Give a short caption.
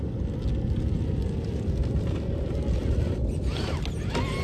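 Traxxas TRX-4 RC rock crawler, with a brushless Hobbywing Fusion Pro motor, grinding over rocks under a steady low rumble.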